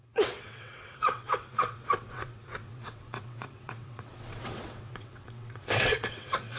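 A woman laughing helplessly, her laughter stifled behind a hand over her mouth. It comes as breathy, snorting bursts in quick runs, with a louder burst about five and a half seconds in.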